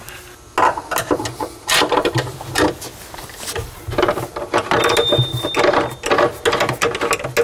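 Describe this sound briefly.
Long, thin screwdriver turning a cabinet's leveling-leg adjuster, making a run of irregular clicks and scrapes.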